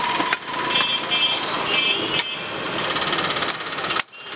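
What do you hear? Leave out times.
Cleaver chopping goat meat on a wooden log chopping block.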